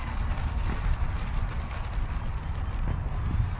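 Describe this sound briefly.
64mm electric ducted fan of a model jet running at low taxi throttle.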